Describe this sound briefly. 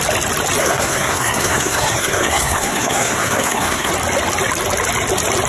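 Steady trickling, running water like a small stream.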